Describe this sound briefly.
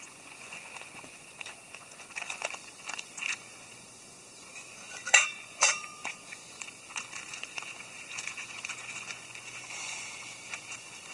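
Small wood fire crackling in a metal backpacking stove, with crinkling as a packet is handled beside it. Fine irregular clicks run throughout.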